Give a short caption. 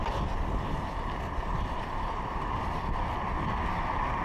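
Steady wind rush on a bicycle-mounted action-camera microphone, with rolling road rumble as the bike rides along a paved street.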